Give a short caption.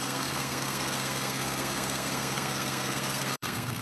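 Douglas DC-7B's Wright R-3350 radial engine being turned over on its starter for pre-oiling, with the spark plugs out of the bottom cylinders. It chugs steadily as air puffs out of those open cylinders.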